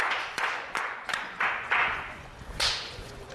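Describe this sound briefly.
A person clapping hands.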